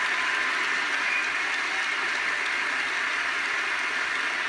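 A large audience applauding, a steady dense clapping heard through a television's speaker.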